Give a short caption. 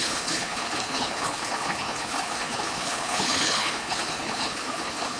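Soldering on guitar wiring, mostly quiet.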